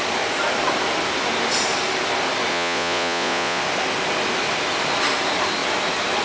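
Small benchtop metal lathe running with its spindle turning and the tool cutting a spinning bar, chips curling off: a steady machining hiss with a thin, steady high-pitched whine over it.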